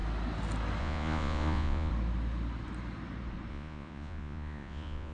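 Street traffic noise: a vehicle passing with a low rumble and tyre hiss that swells about one and a half seconds in, then eases off.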